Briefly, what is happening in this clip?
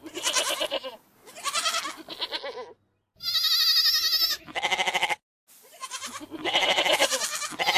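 Goats bleating again and again, about ten calls one after another with short pauses between, several with a wavering pitch.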